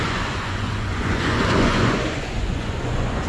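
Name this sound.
ocean waves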